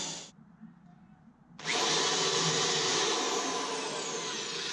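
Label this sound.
power drill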